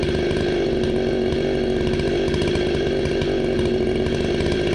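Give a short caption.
Chainsaw idling steadily.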